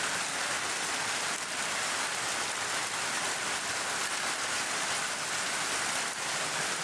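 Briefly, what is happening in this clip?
Heavy hail falling, a dense, steady clatter of countless small hailstone impacts on hard surfaces, mixed with the hiss of the downpour.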